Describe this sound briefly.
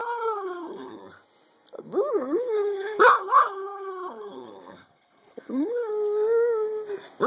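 Cocker spaniel howling.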